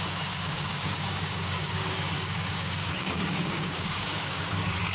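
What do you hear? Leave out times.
Bentley 8 Litre's big straight-six engine running steadily at idle.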